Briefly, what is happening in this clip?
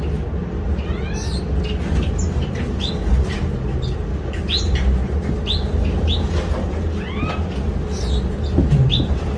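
Gouldian finches calling.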